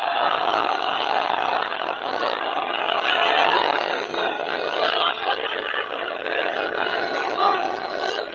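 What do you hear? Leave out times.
A crowd of listeners at a live Quran recitation calling out and chattering in many overlapping voices, the audience's acclaim after a recited verse.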